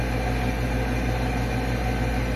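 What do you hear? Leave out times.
Steady mechanical hum with several held tones, unchanging throughout.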